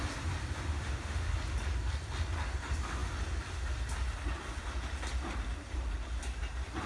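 R68 subway train running on the tracks and moving away, with a steady low rumble and scattered clicks of the wheels over rail joints.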